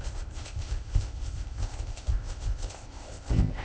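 Paint roller loaded with liquid waterproofing membrane being worked back and forth over a shower floor, a repeated scratchy rubbing of the nap on the rough surface. A dull thump near the end.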